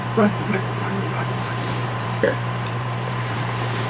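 A man's short muttered words, "right, right", twice, over a steady low hum.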